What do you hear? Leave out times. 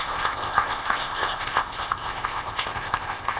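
Audience applauding.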